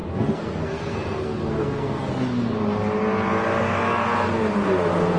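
Historic racing saloon cars, a Morris Minor among them, running hard on the circuit with their engines at high revs. The engine note rises briefly near the start, then sinks slowly through the second half as a car comes closer.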